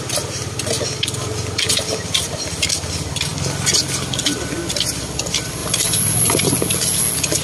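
Footsteps of people walking in flip-flops on a concrete path: an irregular run of light slaps and scuffs over a low steady rumble, with one louder knock about six and a half seconds in.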